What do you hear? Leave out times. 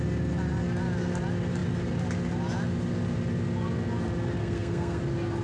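Cummins NT855 six-cylinder diesel engine of an MCW 302 diesel railcar droning steadily under way, heard from inside the passenger cabin.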